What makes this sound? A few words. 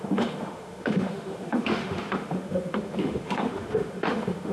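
footsteps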